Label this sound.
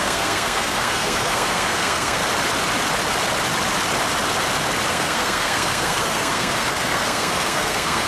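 rushing noise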